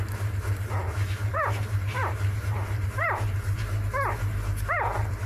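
Very young puppies whimpering: about six short, high cries, each rising then falling in pitch, spaced roughly a second apart.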